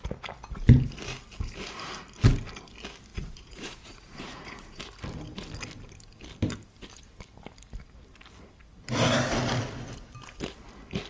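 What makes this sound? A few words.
chewing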